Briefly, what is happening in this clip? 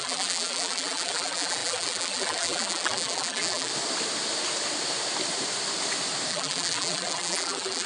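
Shallow stream running over stones and gravel: a steady rush of water, with scattered light clicks.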